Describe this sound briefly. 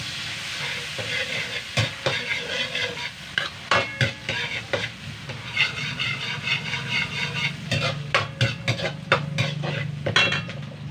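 Chopped onions, tomatoes and spring onions sizzling steadily in hot oil in a wok, while a metal ladle stirs them, scraping and clinking against the pan many times.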